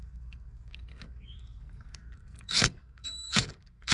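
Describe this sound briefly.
Birds chirping over a steady low outdoor hum.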